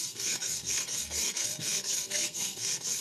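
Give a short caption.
Chinese cleaver blade scraping on the very coarse 100-grit side of a resin-bonded diamond sharpening stone.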